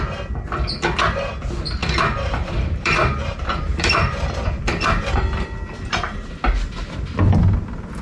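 Engine coolant dripping and splashing out of the engine block, about one drip a second.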